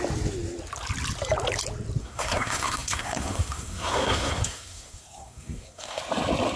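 Irregular splashing and clicking on the water as a topwater frog lure is twitched across shallow, weedy water, with a few sharp clicks.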